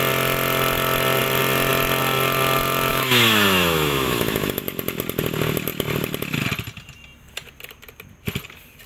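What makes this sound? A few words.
brush cutter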